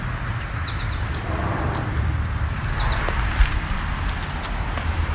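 Footsteps scuffing over grass and gravel while walking a dog, over a low outdoor rumble. Insects chirp in a faint, evenly repeating high pulse throughout.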